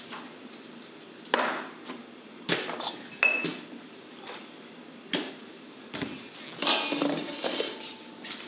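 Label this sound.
drinking glass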